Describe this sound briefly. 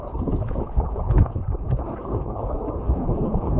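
Seawater sloshing and splashing around a surfboard and a GoPro at the waterline, dull and muffled, with scattered small splashes.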